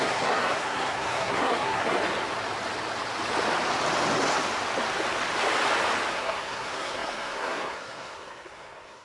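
Ocean surf: waves breaking and washing in, swelling and easing several times, then fading out to silence near the end.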